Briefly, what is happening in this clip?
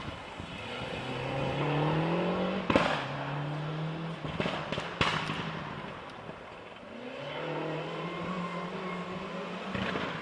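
Rally cars running a tarmac stage at full effort. First a car accelerates hard, its engine revving up repeatedly through the gears. After a break, a Lancia Delta Integrale comes nearer, its engine revving and lifting off with sharp pops and crackles from the exhaust.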